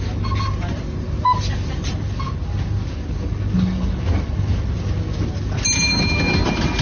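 Z3-class tram running along the track, heard from inside at the doors: a steady low hum of motors and wheels on rail. About five and a half seconds in it gives way to a louder rattle with a faint high ringing.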